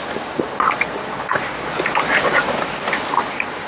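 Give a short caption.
Close-up chewing of leafy salad greens, with soft crunching and small wet clicks throughout.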